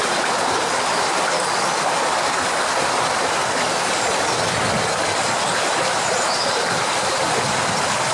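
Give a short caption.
Steady rushing of running water.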